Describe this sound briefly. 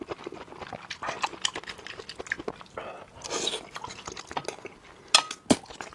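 Close-miked eating sounds: wet chewing, sucking and slurping of a saucy braised fish dish and a soft green pepper, with sharp clicks of chopsticks against the plate.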